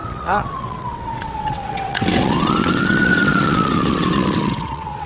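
A siren wailing: a single tone slowly falling, then sweeping quickly back up about two seconds in and falling slowly again. While it rises and peaks, a louder rush of rough noise sounds for about two and a half seconds.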